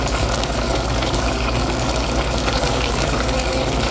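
Pork igado sizzling steadily in a pan on the stove, with a constant fine crackle.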